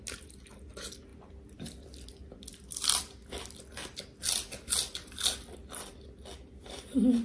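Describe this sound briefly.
Close-up chewing of crispy pork cracklings (khaep mu) eaten with a spicy noodle salad: irregular crisp crunches and bites.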